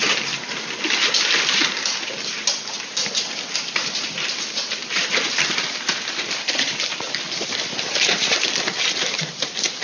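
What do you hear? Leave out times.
Puppies scrabbling and tussling on newspaper: a faint patter of small paws and crinkling paper.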